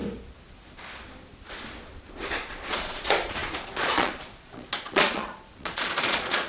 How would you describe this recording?
Old wooden floor and the loud noise it produces, when regularly walking on it. Late night coming home and putting things into place before going to sleep.